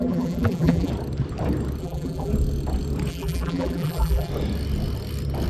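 Spinning reel's drag buzzing steadily as a hooked barramundi pulls line off it.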